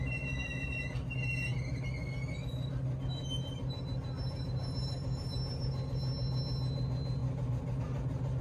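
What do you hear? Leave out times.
Train wheels squealing on the rail, with several thin high tones coming and going over the steady low rumble of the MLW M420W diesel locomotive.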